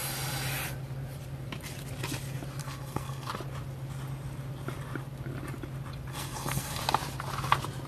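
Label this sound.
blowing through straw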